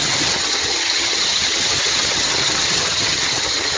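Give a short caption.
Heavy rain pouring steadily, an even dense hiss with no letup.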